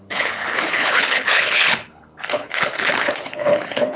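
A kraft-paper mailer being slit open with a utility knife, a continuous papery cut lasting about two seconds. After a brief pause the paper crinkles and rustles in irregular crackles as it is pulled open.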